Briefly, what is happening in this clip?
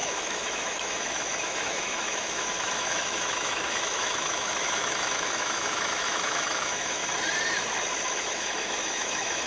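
Milling machine spindle turning a fly cutter through an aluminium workpiece: a steady machining hum.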